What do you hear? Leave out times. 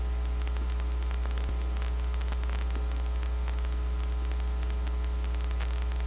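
Steady electrical mains hum with a ladder of higher buzzing tones above it, over faint hiss and a few faint clicks.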